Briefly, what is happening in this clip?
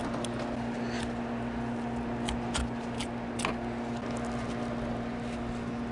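A boat's onboard machinery running with a steady low hum. Scattered light clicks and taps come from a knife and a fish being handled on a cutting board.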